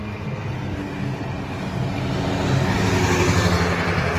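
A car passing along the street. Its engine and tyre noise swells to a peak about three seconds in, then fades.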